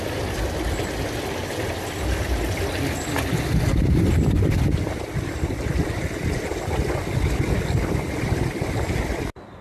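Water from a street fountain trickling and splashing over its rim into a drain grate, a steady rush, with a louder low rumble about four seconds in.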